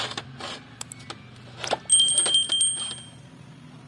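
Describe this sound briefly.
Steel motorcycle crankshaft parts clinking and tapping against a steel workbench as they are handled with pliers.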